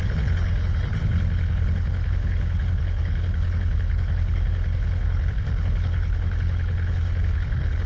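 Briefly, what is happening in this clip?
Cessna 140A's engine and propeller running steadily, a loud, constant low drone.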